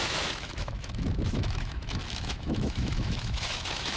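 Thin plastic bag crinkling and rustling as a hand pulls it out of an insulated cooler bag, with a low wind rumble on the microphone.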